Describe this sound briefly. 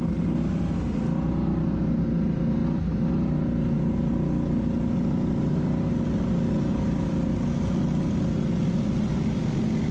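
ATV engine running while riding, its pitch wavering a little with the throttle.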